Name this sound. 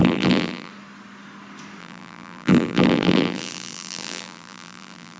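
hammer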